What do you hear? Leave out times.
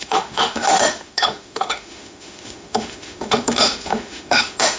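Metal spoon stirring a sauce in a glass mixing bowl, clinking against the glass in quick, even strokes.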